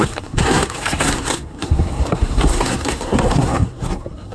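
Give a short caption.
A gloved hand rummaging through a cardboard box of papers and small objects: paper and cardboard rustling, with many small clicks and knocks as items are moved.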